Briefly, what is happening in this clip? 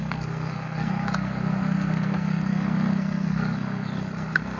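Eating by hand.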